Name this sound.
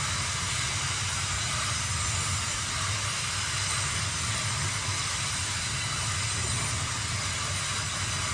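freight train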